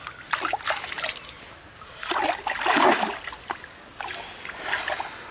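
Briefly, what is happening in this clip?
Shallow stream water splashing and trickling in irregular swells as hands reach in to gather clams, with scattered short sharp clicks.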